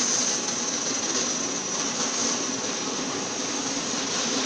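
Electric motor and gearbox driving the lead screw of a 100-ton wheel-type welding rotator, moving a roller section along its rails: a steady mechanical running noise with a high whine that fades about a second in.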